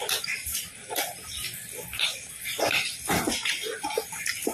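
Close-up eating sounds of a meal eaten by hand: an irregular string of sharp mouth smacks and clicks while chewing, about eight in all.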